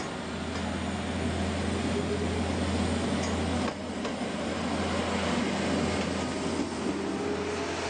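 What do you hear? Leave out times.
KTR 700 series single-car diesel railcar running close by.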